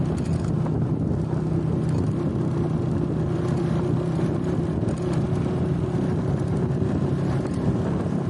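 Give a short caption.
Old Honda motorcycle engine running steadily while riding along a city street.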